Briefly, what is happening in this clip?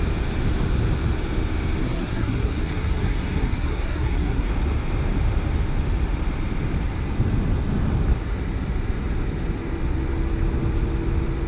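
Motorcycle being ridden at speed: a steady, loud rush of wind on the microphone over a faint engine note that drifts slowly up and down in pitch.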